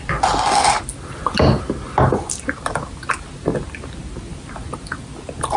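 Eating an M&M's McFlurry: a plastic spoon scraping inside the paper cup, then two sharp clicks about one and a half seconds in. Close-up chewing follows, with small crunches from the candy pieces in the ice cream.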